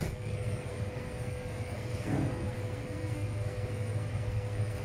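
Steady mechanical drone with a low hum and a thin high whine, cutting in suddenly just after the start.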